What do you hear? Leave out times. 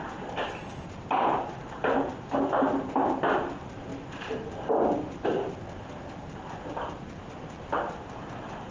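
A ladder being moved and set up: a series of irregular knocks and clunks.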